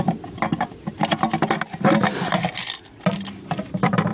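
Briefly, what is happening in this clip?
Irregular light clicks and knocks of empty aluminium soda cans being handled and stacked on a plastic bucket as shooting targets.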